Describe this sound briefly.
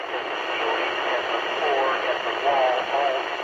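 Handheld Yupiteru multi-band scanner receiving the 145.800 MHz FM downlink. For about the first two-thirds, an unclear voice sits buried in heavy radio noise.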